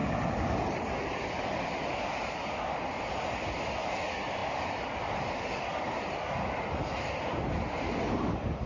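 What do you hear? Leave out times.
Passenger train of maroon coaches running through a station at speed.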